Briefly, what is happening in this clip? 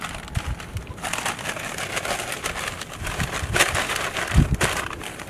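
Irregular rustling and crinkling of soybean plants brushed and plucked by hand while walking through the rows, with a paper sample bag crinkling, and scattered small snaps and clicks.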